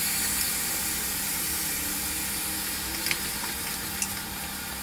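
Onions, tomatoes and green chillies frying in coconut oil in an aluminium pressure cooker, a steady sizzle as they are stirred with a wooden spoon. A couple of faint light taps come in the second half.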